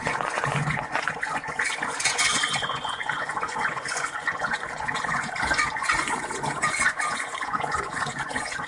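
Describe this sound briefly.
Kadai paneer gravy bubbling in an open pot on the stove.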